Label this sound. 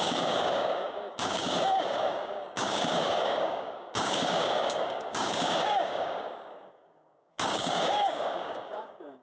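gunshot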